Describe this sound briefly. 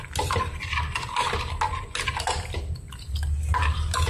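A steel ladle stirring thick rice kheer in a stainless steel pan, with irregular clinks and scrapes against the pan's bottom and sides. This is the constant stirring that keeps the milk and ground rice from catching on the bottom.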